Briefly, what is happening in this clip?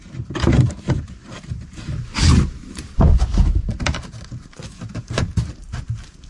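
Footsteps and thuds on old wooden porch floorboards.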